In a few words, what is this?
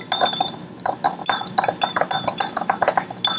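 stirring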